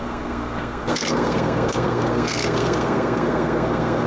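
A steady low hum with a few brief scrapes and rustles of handling, from about a second in, as a tape measure is set across wooden attic joists.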